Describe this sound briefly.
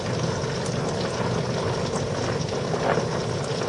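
Heavy thunderstorm rain falling steadily, a dense even hiss.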